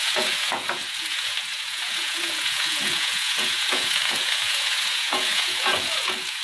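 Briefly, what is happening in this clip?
Chopped onion and whole spices sizzling in hot oil in a nonstick frying pan while a wooden spatula stirs them, scraping and knocking against the pan again and again.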